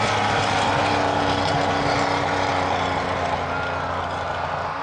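Rally car driving away at speed, its engine sound fading steadily.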